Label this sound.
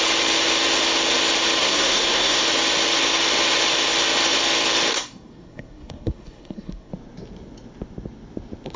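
film camera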